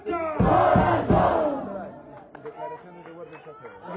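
Crowd shouting together, loud for about the first two seconds, then dying down to scattered voices.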